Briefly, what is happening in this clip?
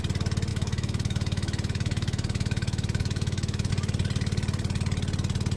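Motorboat engine running steadily at a constant speed, an even low drone that does not change, with a steady hiss over it.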